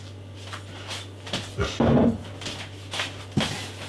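Glass beer bottles being handled and set down on a table during an unboxing: a few short knocks and clunks, the loudest about two seconds in.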